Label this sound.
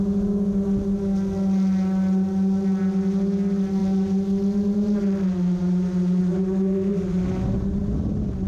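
drone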